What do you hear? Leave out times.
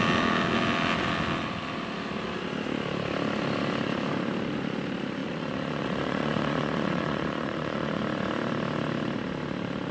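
Small motorcycle engine running under way, its note rising and falling again and again as the bike accelerates and eases off.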